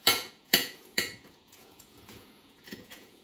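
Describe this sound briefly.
Serrated knife sawing through the crisp, flaky puff pastry of a steak bake.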